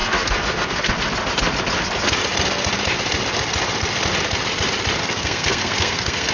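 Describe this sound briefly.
Small single-cylinder mini bike engine running steadily with its exhaust pipe not yet bolted on, giving a loud, rapid crackle of firing pulses.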